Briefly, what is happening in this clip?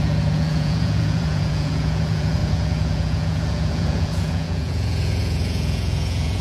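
The engines of a small tracked asphalt paver and a ride-on double-drum roller running steadily together, a low machine drone that shifts in pitch as the machines work.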